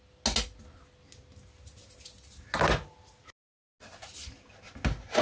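A few sharp knocks and taps as a model aircraft cowl and a small hand tool are handled on a workbench. One knock comes about half a second in, the loudest near three seconds, and two more close together near the end.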